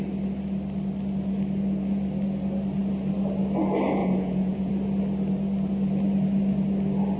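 Steady low electrical hum over even hiss, the background of an old analogue recording made through a microphone and sound system. There is one brief soft noise about three and a half seconds in.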